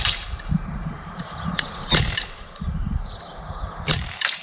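Walther PPQ M2 4.5 mm CO2 pellet pistol firing three shots about two seconds apart, each a sharp pop. Each shot is followed a split second later by a fainter metallic clank from the pellet striking a steel knock-down target.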